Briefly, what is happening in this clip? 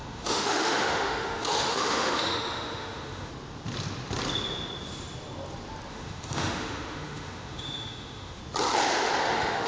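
Squash rally.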